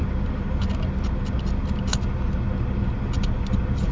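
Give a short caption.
Light metal clicks and scratching of a diamond-grit terminal-cleaning file worked into a corroded wiring connector's terminals, over a steady low hum.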